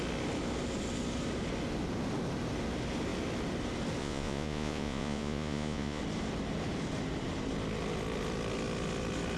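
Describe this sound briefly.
Motorcycle riding at highway speed: a steady rush of wind and road noise, with a faint hum that drifts slowly up and down in pitch.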